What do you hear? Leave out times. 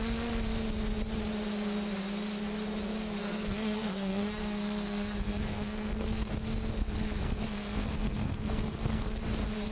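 Multirotor drone's electric motors and propellers hovering, a steady hum at a constant pitch heard from the drone itself.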